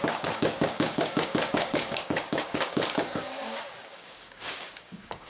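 Nerf Hyperfire motorized flywheel dart blaster firing full auto, a rapid even clatter of shots at about seven a second, emptying its 25-dart drum magazine; it stops about three seconds in.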